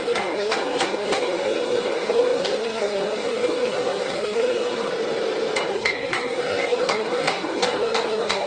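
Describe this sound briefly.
Hand hammer striking a red-hot bar of mild steel on an anvil: a steady run of blows, some with a short metallic ring, forging a rough knife shape. The blows sit over a steady rushing noise.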